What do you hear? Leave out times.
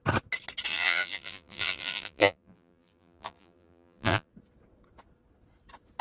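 Rustling and crinkling of a plastic packet and scraping against a glass dish while grated coconut is shaken over the tiramisù's cream layer.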